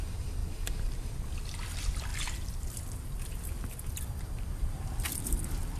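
Water lapping and trickling against a rocky shoreline under a low wind rumble on the microphone, with a few light clicks and crackly rustles about one and a half seconds in and again near the end as a small fish is reeled up and handled.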